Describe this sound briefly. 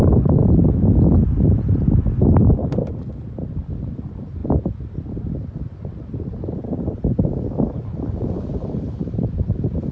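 Wind buffeting the microphone.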